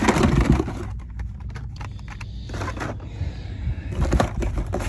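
Packaging being handled: cardboard and plastic blister packs rustling and scraping in three short, irregular bursts.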